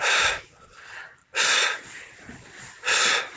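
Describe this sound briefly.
A person breathing hard close to the microphone.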